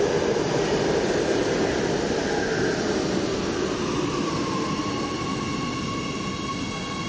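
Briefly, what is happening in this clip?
Oslo Metro MX3000 train pulling into the station and slowing to a stop, growing louder as it approaches.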